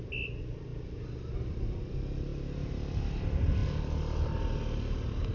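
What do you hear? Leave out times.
Wind rushing over the microphone and tyre rumble on concrete from a moving bicycle, with a motorcycle engine running nearby.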